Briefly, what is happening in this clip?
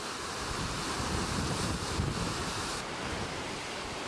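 Ocean surf washing against a rocky lava shore, a steady rushing hiss, with wind buffeting the microphone in uneven low rumbles.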